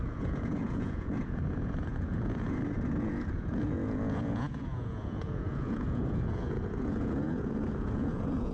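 Off-road dirt bike engine revving up and down as it is ridden along a wooded race trail, its pitch rising and falling again and again.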